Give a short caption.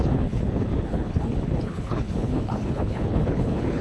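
Wind buffeting a camcorder microphone: a steady, loud, low rumble.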